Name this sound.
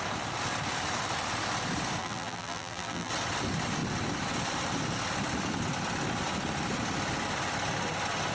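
tractor engine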